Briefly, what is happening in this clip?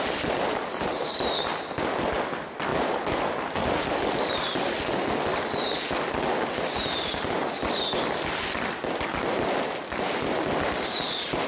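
Dense, continuous crackling of strings of firecrackers and bursting aerial fireworks.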